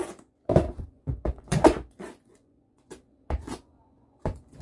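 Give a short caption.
Packing tape pulled off the roll in several strips.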